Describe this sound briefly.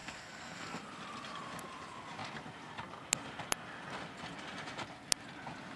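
LMS Fowler 3F 'Jinty' 0-6-0 tank engine 47279 starting away.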